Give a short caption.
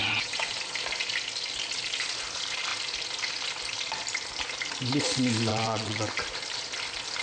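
Small kofta meatballs frying in hot ghee in a wok as they are spooned in: a steady sizzling hiss with scattered crackles.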